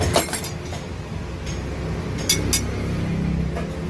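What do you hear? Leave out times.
Flat steel strips, salvaged leaf spring, clinking against each other as one is pulled out of a stack and handled.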